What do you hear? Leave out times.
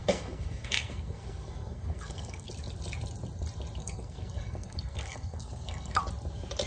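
Water poured from a plastic water bottle into a skillet of sauce, splashing and dripping into the liquid.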